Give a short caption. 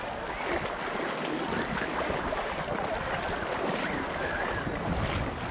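Seaside ambience on a sandy beach: small waves washing on the shore and wind buffeting the microphone, with faint distant voices of beachgoers.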